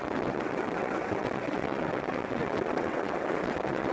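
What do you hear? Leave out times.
Rental go-kart engine running under power at track speed, heard from a camera mounted on the kart, mixed with wind rushing over the microphone.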